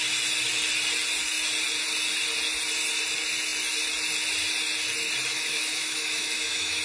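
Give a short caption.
Argon TIG welding arc on steel pipe hissing steadily with a steady low hum underneath, as filler rod is fed into the weld pool.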